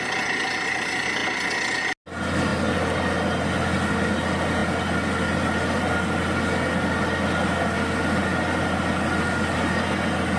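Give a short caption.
Borewell drilling rig running steadily under load, its compressor air-blowing rock dust out of the casing.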